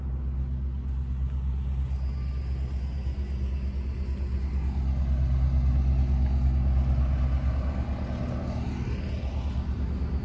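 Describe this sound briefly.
A steady low machine hum, like a running engine or motor.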